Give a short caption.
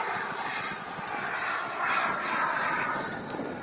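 Jetcat P-90 RXi model turbine of an Aviation Design Scorpion RC jet in flight.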